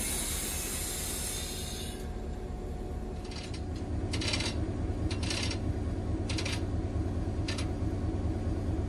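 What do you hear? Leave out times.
CF7 diesel locomotive's engine running steadily, heard from inside the cab as a constant drone.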